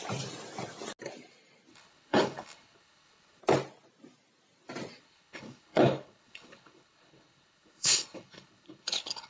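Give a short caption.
A door's lever handle clacks and the door is opened.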